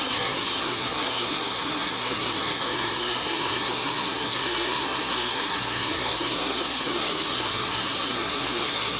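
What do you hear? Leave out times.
Concrete mixer truck's diesel engine running steadily, driving the turning drum as it discharges concrete down the chute. The pitch wavers slightly now and then.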